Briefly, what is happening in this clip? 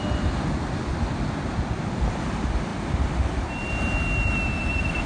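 Heavy surf from typhoon swell churning and washing over rocks against a concrete breakwater, with wind buffeting the microphone.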